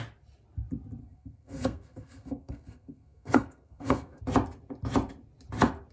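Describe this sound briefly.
Santoku knife chopping a carrot on a wooden cutting board.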